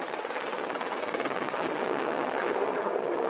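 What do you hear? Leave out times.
AgustaWestland EH101 Merlin military helicopter flying a low display pass.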